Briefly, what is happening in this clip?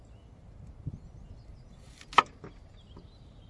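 A kitchen knife cutting potatoes on a wooden cutting board.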